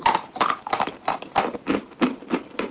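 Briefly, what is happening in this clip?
Dry Turkestan white clay crunching as it is bitten off a lump and chewed.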